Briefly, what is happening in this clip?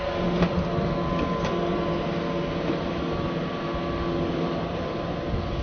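Electric motor of a camper van's power awning running steadily as the awning rolls out, with a few faint clicks from the mechanism.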